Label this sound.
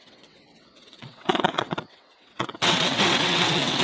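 power tool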